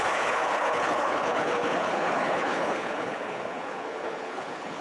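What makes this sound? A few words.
bus engine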